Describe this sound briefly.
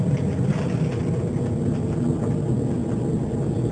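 Propeller airplane's engines and propellers droning steadily, heard inside the passenger cabin.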